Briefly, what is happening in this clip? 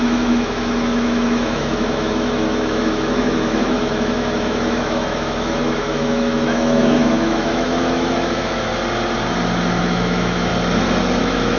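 Meltybrain spinning combat robot whirring steadily as it spins in place on its brushless-motor-driven wheels, a steady motor whine over a hiss.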